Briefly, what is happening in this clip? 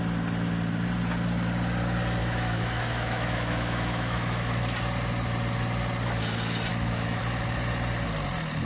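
A heavy vehicle's engine running steadily at a low, even pitch.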